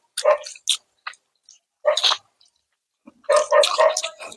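Ripe mango being eaten: wet slurping, sucking and chewing as the flesh is pulled off the skin by mouth, in several short bursts, the longest near the end.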